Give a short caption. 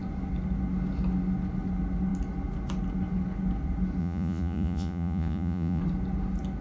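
Someone chewing fresh strawberries close to the microphone: wet, squishy mouth sounds with scattered sharp smacks and clicks, over a steady low hum.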